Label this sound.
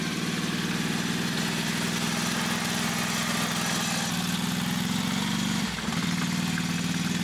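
engine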